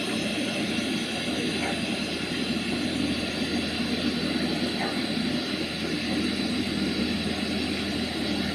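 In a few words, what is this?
boat engine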